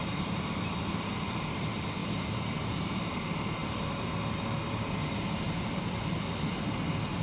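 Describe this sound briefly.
An induction brazing machine and its cooling unit's fan running: a steady, even whir with faint high steady tones over it.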